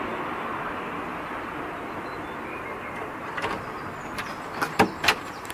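Steady noise of a car cabin, with several sharp clicks and knocks in the last couple of seconds; the two loudest knocks come close together about four and a half seconds in.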